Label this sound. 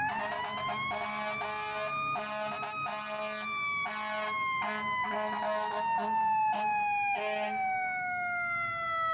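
fire engine siren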